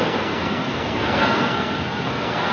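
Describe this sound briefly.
An Embraer ERJ-195's turbofan engines running as the jet lands: steady jet noise that swells and eases slowly in loudness, with a faint high whine.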